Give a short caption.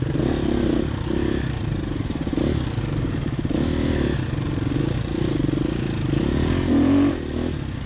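Off-road enduro motorcycle engine under hard riding.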